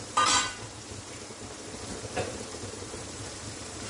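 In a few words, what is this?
cooking pot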